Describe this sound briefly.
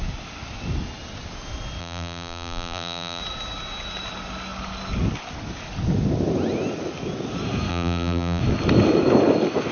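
QRP Smile-400 radio-controlled float plane's motor and propeller.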